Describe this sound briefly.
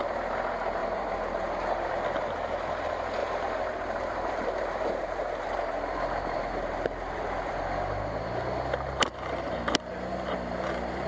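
Lifted Jeep Cherokee's engine working under load as it crawls through deep mud on big mud tyres.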